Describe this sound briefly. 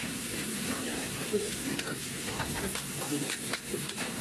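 Tartiflette frying and sizzling in a pan while it is stirred, the sizzle steady, with sharp clicks now and then, about five in all.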